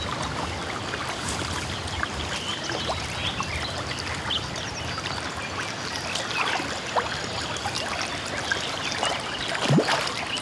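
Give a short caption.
River water running and trickling steadily.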